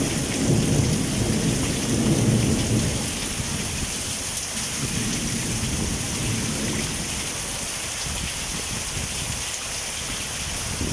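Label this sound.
thunderstorm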